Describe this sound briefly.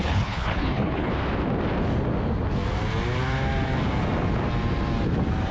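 Two-stroke moped engine with a Polini kit and BOOST cylinder head, ridden hard.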